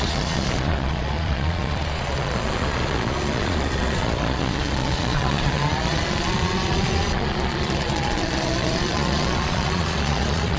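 Rotax Max DD2 125 cc two-stroke kart engine running hard at racing speed. Its pitch rises and falls with the throttle through the corners, under a steady rush of noise.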